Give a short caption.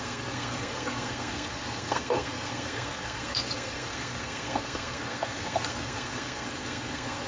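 Kitchen handling at the stove: scattered clicks and knocks of containers over a steady low background.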